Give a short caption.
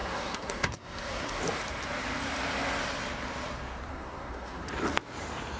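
Bonnet of a Mazda CX-5 being worked: a few sharp clicks of the bonnet catch as it is released and lifted.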